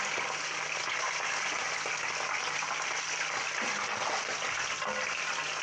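Pieces of wild goat liver sizzling and crackling steadily in hot oil in a cast-iron frying pan. A metal spatula clicks and scrapes now and then as the pieces are lifted out.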